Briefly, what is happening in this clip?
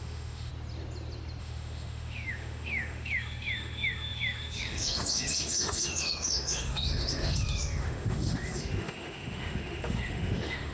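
Songbirds singing in spring woodland.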